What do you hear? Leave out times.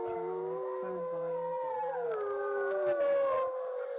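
Several dogs howling together: long, loud, overlapping howls at different pitches that waver and dip slowly and keep going without a break.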